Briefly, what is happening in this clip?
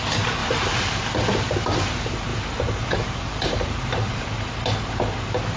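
A spatula stirring tempe and long beans in a wok: irregular scrapes and knocks of the spatula against the pan.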